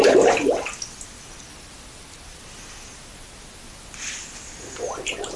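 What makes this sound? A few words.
bathwater bubbling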